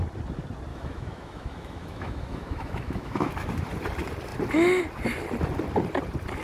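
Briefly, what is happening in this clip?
Wind buffeting the microphone.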